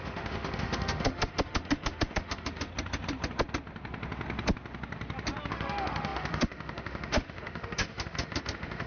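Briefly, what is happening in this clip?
Landini hot-bulb (testacalda) single-cylinder two-stroke tractor engine working under load, pulling a mounted plough.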